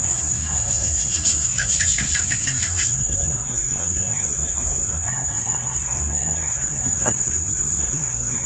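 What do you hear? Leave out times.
Evening insects, crickets, shrilling on one steady high note, with a rooster crowing and a few other bird calls over them.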